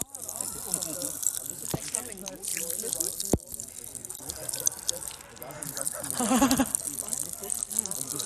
Sound effects > Human sounds and actions
Frizzy Pazzy Sprinkler Chewing Gum Mouth Exploding
Sprinkler Chewing Gum
bubblegum, frizzypazzy, human, mouth, raw, sprinkler, unprocessed